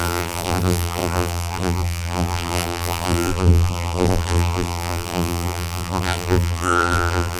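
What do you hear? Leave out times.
Wind buffeting the microphone and water slapping against a small boat's hull, with scattered irregular knocks.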